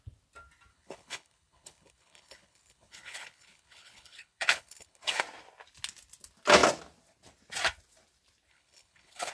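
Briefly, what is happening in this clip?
Steel shovel scraping and digging into stony earth, with loads of soil thrown into a metal wheelbarrow.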